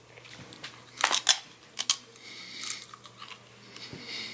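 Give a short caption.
Close-up crunching and chewing of Takis rolled tortilla chips coated in hot sauce.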